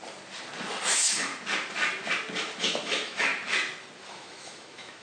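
Paintbrush strokes scraping across a stretched canvas: a sharp scrape about a second in, then a quick run of short strokes, about four a second, that stops past the middle.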